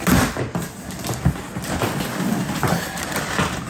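Blade slitting the packing tape along the top seam of a cardboard box: a sharp knock on the cardboard about a third of a second in, then small scraping and crinkling as the blade runs along the tape.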